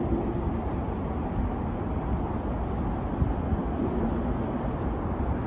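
Steady low rumble of road traffic on the elevated expressway overhead, with wind buffeting the microphone.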